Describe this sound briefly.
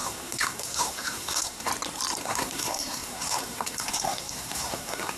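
Crisp crackling and crunching as thin sheets of dried gamtae seaweed are torn and bitten.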